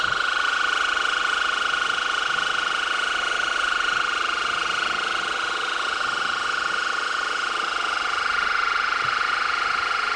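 Electric water-jet ear irrigator running steadily as it pumps a stream of water into the ear canal to flush out impacted earwax: a constant high motor whine with a slight fast pulsing and a hiss of water.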